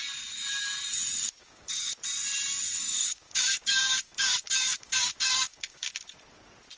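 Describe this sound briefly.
Cordless drill working on a sheet-metal bench top.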